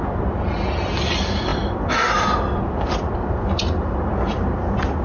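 A man's audible sigh, a short breath out, about two seconds in, over a faint steady background hum. There are a few faint clicks later on.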